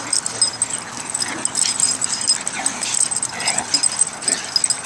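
An Italian greyhound and a terrier play-wrestling, with scuffling, many light clicks and a few faint short dog whines about three seconds in.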